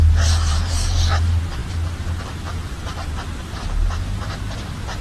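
Marker pen writing and drawing on paper: faint scratching strokes, clearest about half a second in, then lighter strokes, over a faint low hum.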